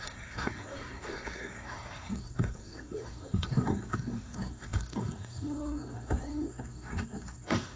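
A steady, high-pitched chorus of summer insects. A child's voice is heard faintly in the middle, and two sharp knocks a little over a second apart near the end are the loudest sounds.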